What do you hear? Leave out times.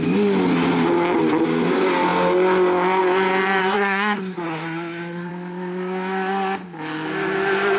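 Peugeot 309 GTi 16v rally car's 2.0-litre 16-valve four-cylinder engine revving hard at racing speed.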